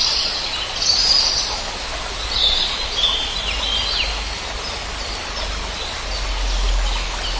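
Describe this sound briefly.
Wild birds calling and singing outdoors.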